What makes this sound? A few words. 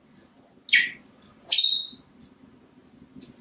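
lovebird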